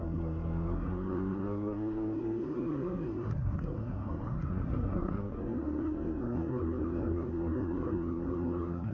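Honda ATV engine running under throttle while riding. The pitch rises, drops sharply about three seconds in as the throttle eases, then rises again and holds before falling off near the end.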